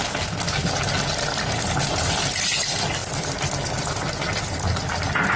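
Water being poured into a pot of half-cooked rice and beans, a low steady trickle with a brief louder splash near the middle.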